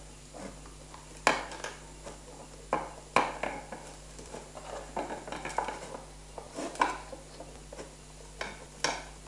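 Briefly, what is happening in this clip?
Small steel ball bearings and metal parts clinking and knocking as flanged bearings are pushed into the holes of an acrylic frame around its steel rods. Scattered short clicks and taps.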